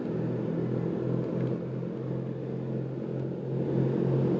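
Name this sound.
airplane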